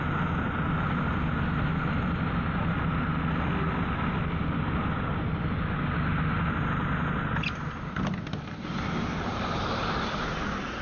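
Ikarus city bus's diesel engine running steadily, heard from inside the passenger cabin as the bus moves. About seven and a half seconds in there are a few sharp clicks, and the sound turns more open and hissy while the engine keeps running.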